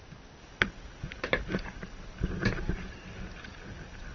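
Kayak paddling: a few short, sharp paddle sounds in the water and against the boat, about a second in and again between two and three seconds in, over a low rumble.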